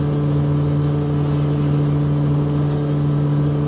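A steady low electrical-type hum, with faint, high insect chirps that come and go over it.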